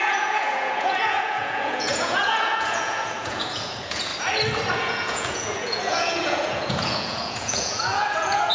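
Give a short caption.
Handball game sounds echoing in a large sports hall: the ball bouncing on the wooden court, with players and spectators shouting throughout.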